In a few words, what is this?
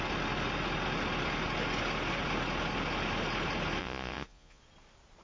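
vehicle engine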